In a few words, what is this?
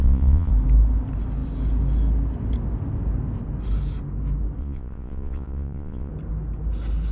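utensils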